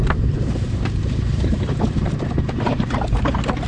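Scattered light clicks and taps of chopsticks, spoons and tableware on dishes during a meal, over a steady low rumble of room noise.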